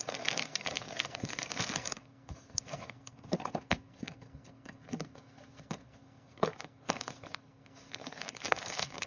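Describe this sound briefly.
A small cardboard toy box being handled and opened, with a few sharp knocks and taps.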